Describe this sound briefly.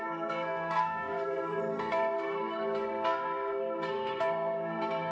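Church bells pealing.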